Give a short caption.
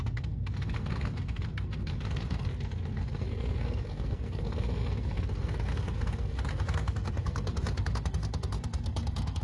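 Rat rod's engine running loud with a rumbling exhaust as it drives off.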